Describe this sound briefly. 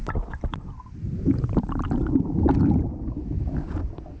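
Water movement heard from under the surface.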